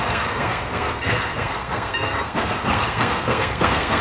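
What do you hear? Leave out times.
Steam-hauled freight train of a Norfolk & Western Y6 compound locomotive passing.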